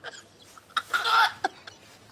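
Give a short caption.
A man sobbing and wailing.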